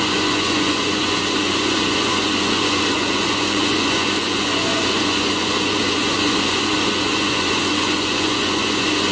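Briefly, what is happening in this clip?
Cafemasy home hot-air coffee roaster running as it roasts a batch of beans, its fan giving a steady whir.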